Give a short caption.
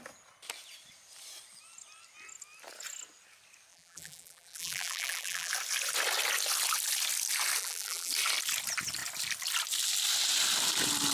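Water poured from a large metal pot onto raw rabbit meat on a tray, rinsing it.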